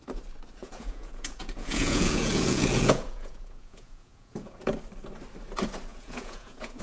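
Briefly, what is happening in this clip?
Cardboard box and plastic packaging being opened and handled.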